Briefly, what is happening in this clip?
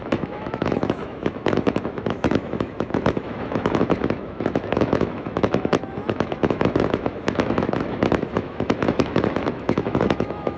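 Aerial fireworks going off in a dense barrage.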